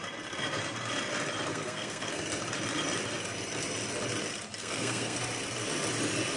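No. 500 manual coffee grinder grinding coffee beans as its crank is turned: a steady, continuous grinding noise, with a brief lull about two-thirds of the way through.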